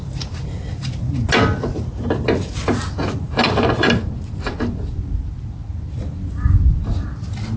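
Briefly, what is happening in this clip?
Irregular metallic clicks and knocks of a steel steering knuckle and hub being handled and fitted onto new ball joint studs.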